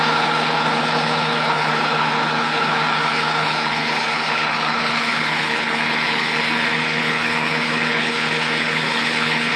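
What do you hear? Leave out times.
McConnell Robocut remote-controlled slope mower's engine running at a steady, constant speed as it mows, a held engine note that does not change pitch.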